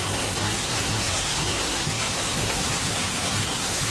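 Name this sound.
water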